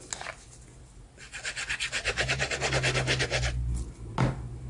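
Paper adhesive being run along the back of a cardstock panel: a rapid, even rasping of many fine strokes lasting about two and a half seconds, then a single sharp click.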